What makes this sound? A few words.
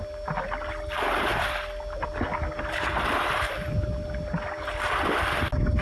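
water splashing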